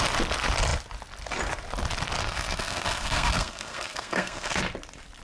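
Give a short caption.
Packaging of a boxed bolt set being opened and unwrapped: crinkling and crackling with sharp snaps and clicks.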